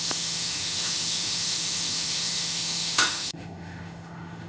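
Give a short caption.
Prawn vadas shallow-frying in hot oil in a pan: a steady sizzle.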